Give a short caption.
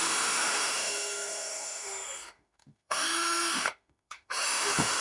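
Cordless drill boring a hole through PVC pipe with a twist bit. It runs in three goes.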